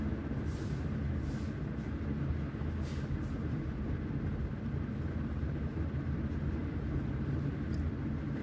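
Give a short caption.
Steady low mechanical hum throughout.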